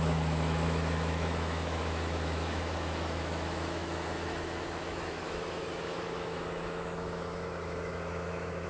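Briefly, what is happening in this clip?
Caterpillar 140K motor grader's six-cylinder diesel engine running under load as the grader blades soil, a steady low hum.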